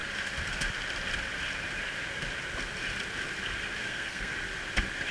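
Monte wicker toboggan's wooden runners sliding slowly down a wet asphalt lane: a steady scraping hiss, with a few sharp knocks, the loudest near the end.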